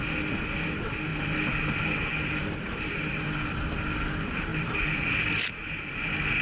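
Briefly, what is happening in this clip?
Sea-Doo personal watercraft running at speed over the sea.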